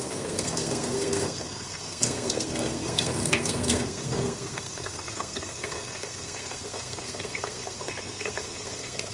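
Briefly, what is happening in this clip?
Kitchen tap turned on and running into a stainless-steel sink, the stream splashing over hands and meat being rinsed. The splash rises and falls several times as the hands move in and out of the stream.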